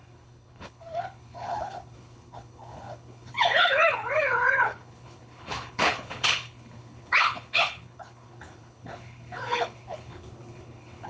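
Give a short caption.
Puppies yipping and whining.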